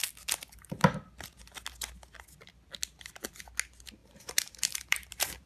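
Scissors snipping open a foil Pokémon booster pack, then the foil wrapper crinkling and crackling as the stack of cards is pulled out of it.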